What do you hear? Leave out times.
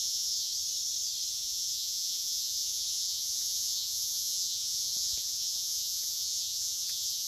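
A steady, high-pitched chorus of insects, a dense pulsing buzz that does not let up.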